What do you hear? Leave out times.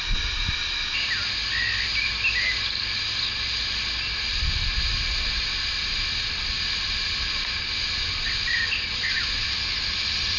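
Outdoor ambience.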